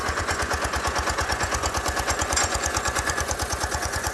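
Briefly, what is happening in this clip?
Sanedo mini tractor's single-cylinder diesel engine running steadily under load with a rapid, even chug as it drags a weeding bar between crop rows.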